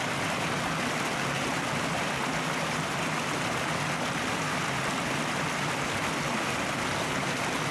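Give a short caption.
Steady rushing of a river's flowing water, an even, unbroken hiss.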